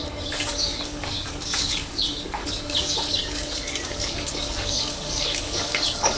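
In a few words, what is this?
pouring liquid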